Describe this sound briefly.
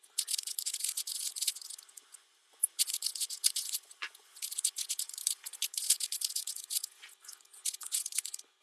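Plastic Rubik's cube being turned rapidly by hand, sped up: a dense, fast run of clicks and rattles from the layers snapping round.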